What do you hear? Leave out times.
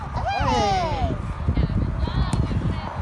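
Players and sideline spectators shouting across an outdoor soccer field, several voices calling over one another.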